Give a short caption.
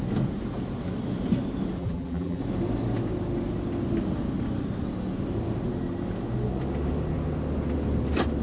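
A car driving.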